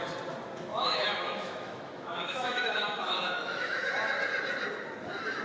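Horse whinnying in a sale ring: a short loud call about a second in, then a longer, wavering call from about two seconds in that fades near the end.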